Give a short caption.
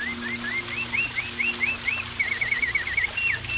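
Antique French singing bird automaton's bellows-driven piston whistle sounding its mechanical birdsong: quick runs of chirps, trills and rising and falling whistled notes.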